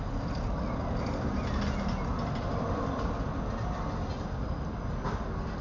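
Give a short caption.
Busy city traffic ambience: a steady low rumble of buses and traffic, with bicycles rolling past close by on brick paving and a few short clicks and rattles.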